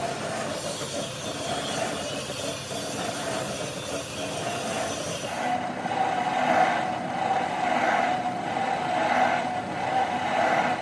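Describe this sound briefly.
Vertical lathe turning a rough cast iron pulley casting while the tool faces its top surface: a steady machine running sound with a scraping cut.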